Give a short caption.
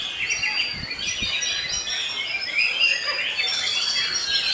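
Several caged white-rumped shamas singing at once in a contest: a dense, unbroken tangle of rapid whistles, chirps and trills.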